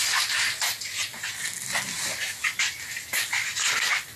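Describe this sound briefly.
A dog panting, with scattered light clicks and knocks.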